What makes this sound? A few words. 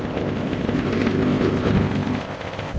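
vehicle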